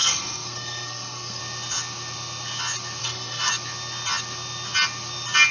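Table saw running steadily, its blade taking about seven short, light cuts in a maple column about once a second as the piece is passed over it to clean a recess to depth.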